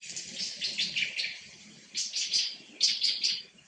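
Birds chirping in rapid runs of short, high-pitched calls, in three clusters with brief pauses between them.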